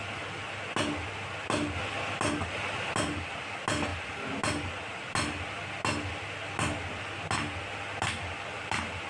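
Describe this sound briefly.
Hand hammer forging a red-hot iron cleaver blade on a small anvil.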